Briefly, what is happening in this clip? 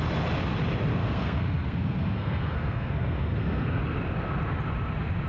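Jet airliner engines.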